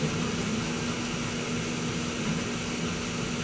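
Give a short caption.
Steady background hum and hiss with a constant low tone, like a fan or air conditioner running. No speech.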